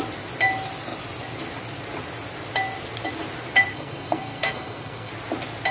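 Wooden spatula stirring chopped onion frying in a metal pot, knocking against the pot's sides in irregular light clinks that each ring briefly, over a soft steady sizzle.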